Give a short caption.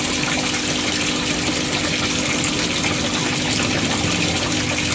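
Water pouring and splashing steadily into a koi pond, a constant rush of falling water with a faint steady hum underneath.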